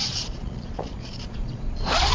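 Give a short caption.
Electric motors and coaxial rotors of a scale RC Mars Ingenuity helicopter. They run with a high whine.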